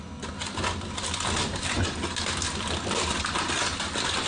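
Aluminium foil crinkling and a metal pot clinking as they are handled: an irregular run of small clicks and rustles, with a sharper click about three seconds in.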